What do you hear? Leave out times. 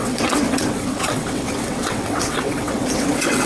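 Close-up chewing of fresh herbs, with many crisp, irregular clicks and crunches from the mouth and the leaves. A steady low hum runs underneath.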